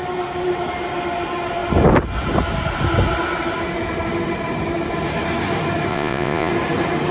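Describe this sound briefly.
A Tobu 50050 series electric train runs through an underground station platform without stopping. Its rumble grows as it approaches.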